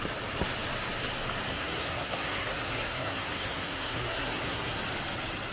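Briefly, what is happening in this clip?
Steady rush of a small waterfall spilling over rocks into a pond.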